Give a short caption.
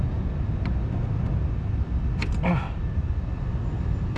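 Steady low background rumble with a few short, sharp metallic clicks of a fuse-holder clip being worked with a tool.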